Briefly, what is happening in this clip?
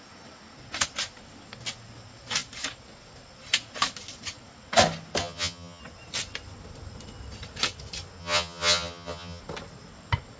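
Bamboo being worked by hand.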